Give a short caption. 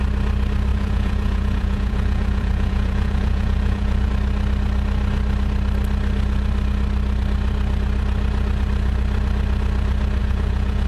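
A work machine's engine idling steadily with a low, even drone.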